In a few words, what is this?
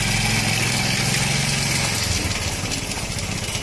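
vehicle engine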